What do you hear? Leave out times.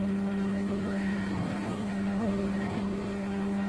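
RC model plane's motor and propeller running with a steady drone, picked up by the camera mounted on the plane itself.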